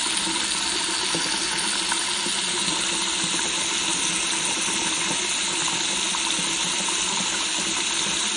Made this with my bathroom water faucet.
drip, bath, bathroom, water, faucet, drain, sink